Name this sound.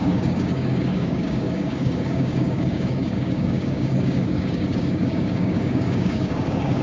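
combine harvester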